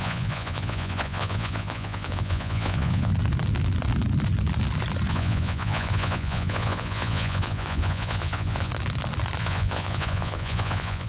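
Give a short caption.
Steady rain falling on a flooded field and its open water: a dense, even hiss of countless small drop hits.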